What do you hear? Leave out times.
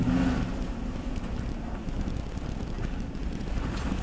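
Nissan Titan pickup's engine running at low speed, heard from inside the cab, its pitch rising and falling as it drives through a shallow flowing wash and over a rough dirt track. Scattered knocks come from the tyres and suspension.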